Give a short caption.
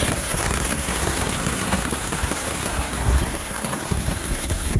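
Steady rain falling on a tarp shelter overhead, an even dense hiss.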